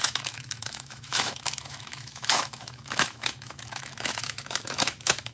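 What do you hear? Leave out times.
Foil wrapper of a Panini Mosaic football card cello pack being torn open and crumpled by hand, a run of irregular crinkling crackles.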